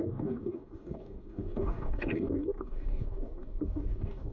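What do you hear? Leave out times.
A splash.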